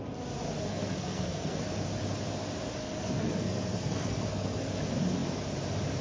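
Steady machine whir and hiss that comes up just under half a second in, with a faint steady tone running through it.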